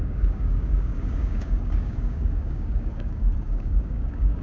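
Outdoor city street ambience: a steady low rumble of road traffic.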